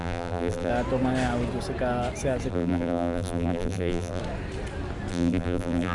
a, Dg., Bogotá, Colombia - Plazoleta interior Uniminuto
Interior de Uniminuto Sede principal - Una tarde de noviembre de 2019
Distrito Capital, Colombia, 12 November 2019